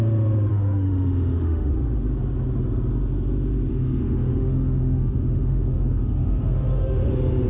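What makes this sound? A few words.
motorcycle engine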